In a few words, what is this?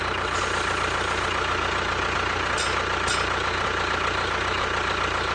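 tractor engine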